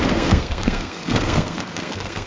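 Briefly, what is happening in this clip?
Hands rummaging through a cardboard box of polystyrene packing peanuts, bubble wrap and plastic product bags: a continuous crinkling rustle with a couple of knocks.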